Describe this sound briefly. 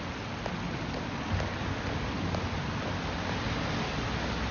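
Steady rain hissing on wet ground.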